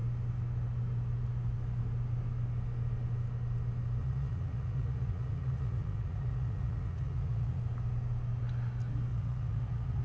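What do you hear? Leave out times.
Steady low-pitched hum of a running machine, unchanging in level and pitch.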